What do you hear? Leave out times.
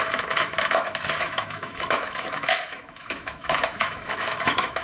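Hard plastic body of a clockwork toy fire engine being handled and pried at by hand: irregular clicks, taps and scrapes, with a few sharper knocks.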